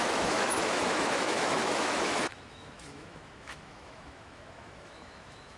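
Steady hiss of rushing water that cuts off abruptly about two and a half seconds in, leaving a quiet open-air background with a single faint click.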